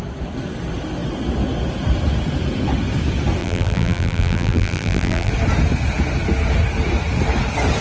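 Tokyo Metro 15000 series electric train pulling out of the station. A low rumble of wheels on rails and traction motors grows louder about one and a half seconds in as it gathers speed and its cars roll past.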